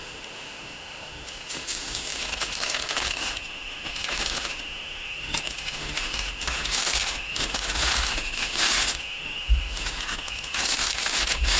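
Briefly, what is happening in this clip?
Aluminium foil packet of cooked food being unwrapped by hand.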